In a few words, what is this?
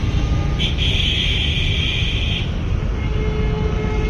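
vehicle horn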